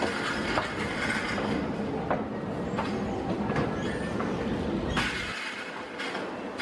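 Subway train running on steel rails: a steady rumble with repeated knocks and clatter from the wheels, and a thin high squeal near the end.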